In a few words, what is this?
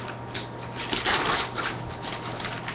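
rustling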